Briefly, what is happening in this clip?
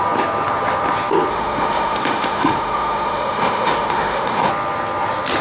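Scissors snipping and cutting through the tape and cardboard of a shipping box, with scattered clicks and scrapes as the flaps are handled.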